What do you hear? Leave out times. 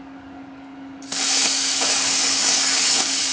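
Plasma cutter cutting steel.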